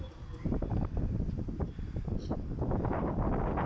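Wind buffeting the phone's microphone, rising sharply about half a second in and staying strong with irregular gusts.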